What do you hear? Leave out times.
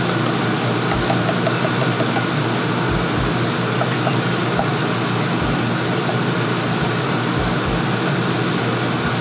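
Steady hum and hiss of background noise, with faint quick ticking of a small plastic whisk stirring oil in a plastic cup in patches.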